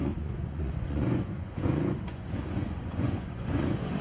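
Quad bike (ATV) engines revving in short, repeated bursts under load while climbing a steep, muddy slope.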